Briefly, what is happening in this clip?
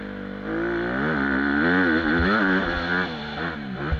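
Honda CRF250 four-stroke single-cylinder motocross engine heard from an onboard camera, revving hard and backing off in turn as the bike is ridden around a dirt track: three loud stretches of wavering, rising and falling revs with quieter off-throttle lulls between, over short knocks.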